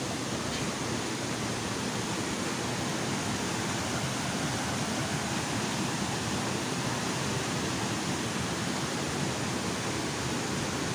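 Steady rush of a mountain stream cascading over rocks.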